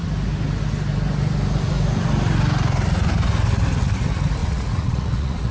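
A motor vehicle passing, its noise swelling to a peak about two and a half seconds in and then fading, over a steady low rumble.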